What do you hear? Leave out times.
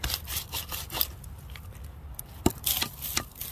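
Digging by hand in rooty, debris-filled soil: irregular scraping and crunching, with a dozen or so sharp clicks and snaps of roots and buried bits scattered through.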